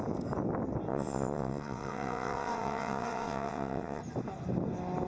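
Subaru Impreza race car engine running under load through a corner: a rough, noisy sound at first, then a steady engine note that sags slightly. About four seconds in the note breaks briefly and picks up again at a new pitch, like a gear change.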